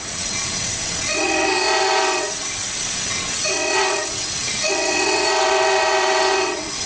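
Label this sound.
train horn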